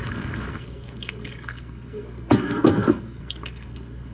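Pot of ramyeon in kimchi-stew broth bubbling at a boil, then two sharp cracks about two and a half seconds in as eggs are cracked and dropped into the pot, followed by a few light clicks.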